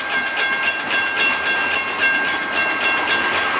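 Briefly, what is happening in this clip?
CSX freight train of covered hoppers and open hoppers rolling past at trackside: wheels clicking rapidly over the rail, with a steady high-pitched squeal throughout.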